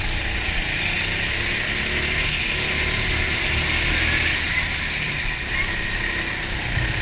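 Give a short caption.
Go-kart motor heard from on board while racing, its pitch rising and falling as the kart speeds up and slows through the corners.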